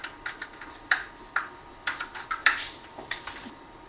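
A plastic syringe tip stirring medicine and water in a small plastic cup, making a run of faint, irregular clicks and taps against the cup.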